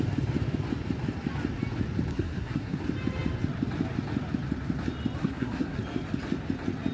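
A motorcycle engine idling close by: a steady low thump of about seven or eight beats a second that does not change.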